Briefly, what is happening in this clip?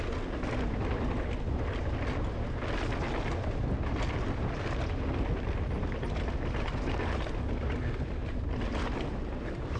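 Wind buffeting the microphone of a helmet-mounted action camera on a mountain bike descending at speed, over the crunch of tyres on a dry dirt singletrack, with frequent short knocks and rattles of the bike over bumps.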